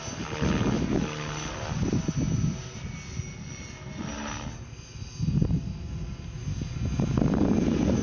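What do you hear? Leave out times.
Electric Gaui Hurricane 425 RC helicopter, set up at 465 size, flying overhead. It makes a steady high whine from the motor and gears along with the whoosh of the rotor, over uneven low rumbling that swells and fades.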